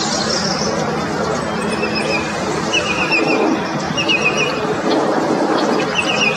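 Small bird chirping: short, rapid trills of four or five high notes, repeated several times. The trills sit over a steady wash of wind and water noise.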